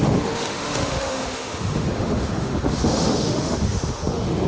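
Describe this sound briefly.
Two-stroke racing go-kart engines buzzing as karts lap the circuit, their pitch rising and falling as they rev through the corners, with wind rumbling on the microphone.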